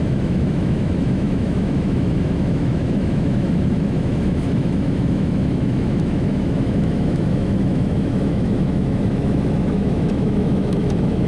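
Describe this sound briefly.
Steady engine and airflow noise inside the cabin of a Boeing 787 climbing after takeoff, a low even rumble.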